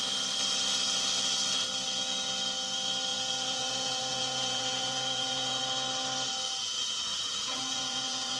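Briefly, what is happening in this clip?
CNC mini mill's 50 mm face mill cutting across an aluminium block under flood coolant.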